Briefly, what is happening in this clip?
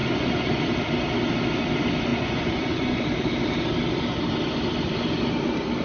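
Steady mechanical drone of running machinery.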